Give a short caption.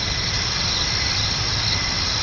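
Crickets chirping steadily: a constant high trill, with a slower run of pulsing chirps beneath it.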